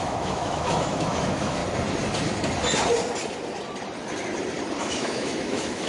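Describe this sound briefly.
Freight train of covered hopper cars and a tank car rolling past: a steady rumble of wheels on rail with clickety-clack and sharp clicks now and then.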